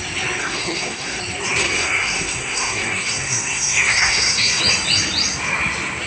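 Outdoor ambience of insects and birds: a steady high insect trill throughout, with birds chirping and a quick run of short repeated chirps in the middle, over a low steady background rumble.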